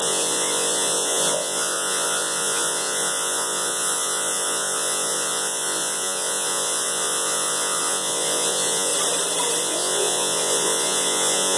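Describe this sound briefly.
Water running steadily from a bathtub tap.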